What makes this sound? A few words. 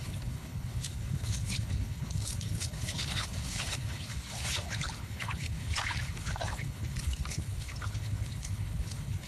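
leaves rustling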